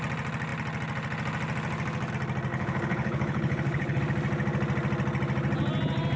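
Small boat's motor running steadily underway with a fast even pulse, over a steady hiss of water and wind past the moving hull.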